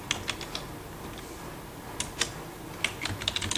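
Computer keyboard keys clicking as a terminal command is typed: short light keystrokes at an uneven pace, bunching together near the end, over a steady low background hiss.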